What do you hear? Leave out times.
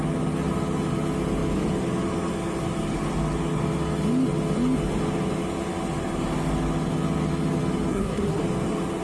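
CNC machining center face-milling a block with an insert face mill.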